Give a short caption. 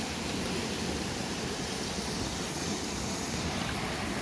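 Steady rush of a small mountain river running over rocks.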